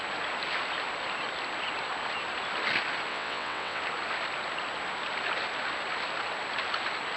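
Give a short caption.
Steady rush of water spilling through a beaver dam, with a few faint splashes as a moose wades through the pond.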